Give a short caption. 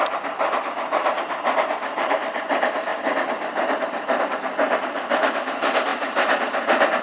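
J94 'Austerity' 0-6-0 saddle-tank steam locomotive No. 22 working a freight train up the bank, its exhaust beats in a quick, steady rhythm with steam hiss and wheel noise. It grows steadily louder as it approaches.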